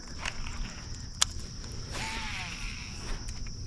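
Insects droning steadily on one high pitch, with a few sharp clicks over it.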